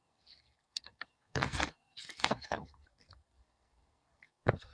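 Stiff printed paper packaging from a Jolo Chip box being handled and unfolded: a couple of faint clicks, then short bursts of crinkling and rustling about one and a half seconds in and again near the end.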